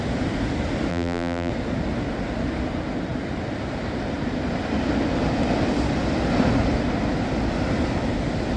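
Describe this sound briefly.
Sea surf breaking over a rocky shore.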